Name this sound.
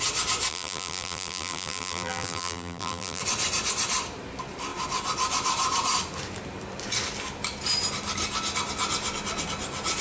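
file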